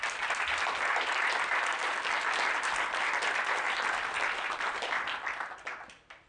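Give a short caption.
Audience applauding.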